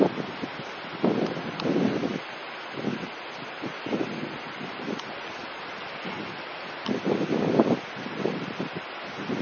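Wind on the microphone outdoors, a steady hiss with irregular louder gusts or rustles that come and go every second or two.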